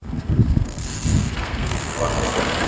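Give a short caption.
Wind buffeting a phone microphone on a boat over open sea.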